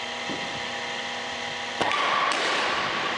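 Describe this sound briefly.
A small engine or motor running steadily.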